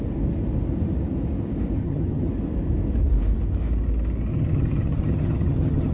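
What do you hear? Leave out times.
Airbus A320 cabin noise from a window seat over the wing on final approach: steady engine and airflow noise.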